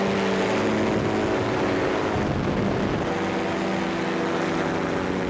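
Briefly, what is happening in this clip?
Powered parachute's engine and propeller running.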